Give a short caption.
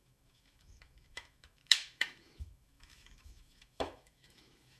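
Plastic snap clips of an LG smart TV remote's casing clicking into place as the back and front shells are pressed together.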